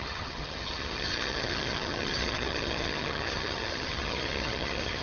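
Sea surf washing and breaking on the shore in a steady wash of noise, with wind rumbling on the microphone.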